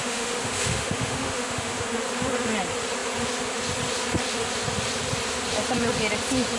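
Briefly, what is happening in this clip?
Honey bees buzzing in numbers around an opened wooden hive: a steady hum from the mass of bees, with single bees flying close past now and then, their buzz rising and falling in pitch.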